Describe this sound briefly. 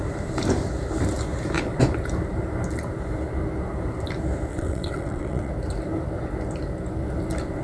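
Close-up chewing and eating sounds of a person working through a boxed meal of noodles and rice, with occasional short clicks of a plastic spoon against a plastic food tray, over a steady background hum.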